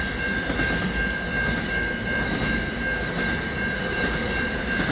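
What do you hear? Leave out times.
Container freight train wagons rolling past close by: a steady rumble with wheels clattering over the rail joints, and a steady high tone over it.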